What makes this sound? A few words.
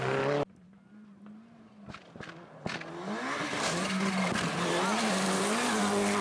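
rally car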